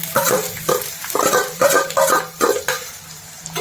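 Steel bowl and spatula clattering and scraping against a stainless steel pan as chopped onion is tipped into hot oil and stirred, in a quick run of clanks with short metallic ringing that eases off near the end.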